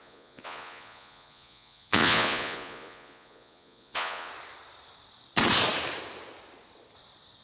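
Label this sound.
revolver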